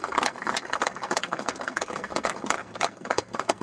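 A small crowd applauding, with many hand claps that thin out near the end.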